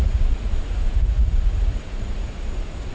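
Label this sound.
golf swing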